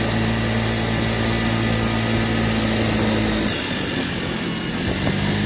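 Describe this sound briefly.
Honda Tact 50cc scooter engine running steadily under throttle on a climb.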